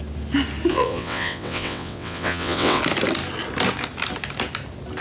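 Crinkling and rustling of packaging being handled, a run of small irregular crackles.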